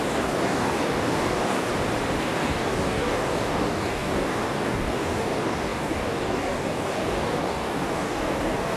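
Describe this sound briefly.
Rough storm surf breaking on a beach and around the pilings of a pier: a steady, unbroken wash of crashing waves with no separate breaks standing out.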